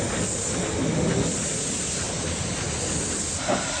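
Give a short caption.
Narrow-gauge steam locomotive hissing steam.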